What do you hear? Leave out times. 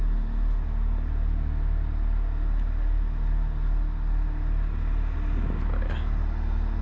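Large engine running at a steady speed, a low even drone with a slight regular pulse.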